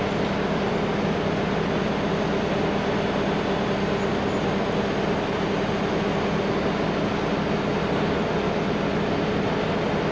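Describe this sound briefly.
Heavy-duty wrecker's diesel engine running at a steady, even speed.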